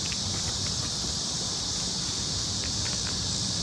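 Steady, high-pitched chorus of insects buzzing in the surrounding trees and shrubs.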